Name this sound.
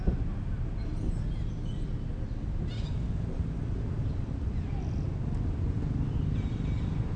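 animal call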